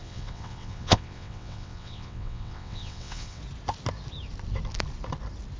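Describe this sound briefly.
Sorrel leaves being picked by hand, heard as scattered snaps and rustles of stems breaking.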